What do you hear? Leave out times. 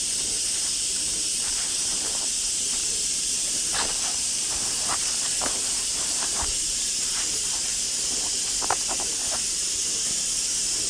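Pressure cooker hissing steadily with steam, with scattered light clicks and taps from peeling citrus with a plastic peeler in ski mittens.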